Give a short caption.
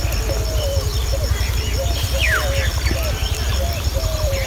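Animal calls outdoors.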